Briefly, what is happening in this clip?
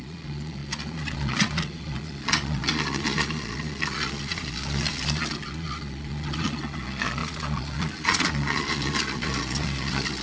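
JCB 3DX backhoe loader's diesel engine running steadily under load while its backhoe bucket drags through loose stones, with irregular clattering and scraping of rocks throughout.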